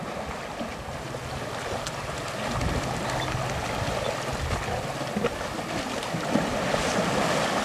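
Water splashing and churning as a group of Asian elephants roll and bathe in a shallow river, over the steady rush of the current; the splashing grows louder near the end.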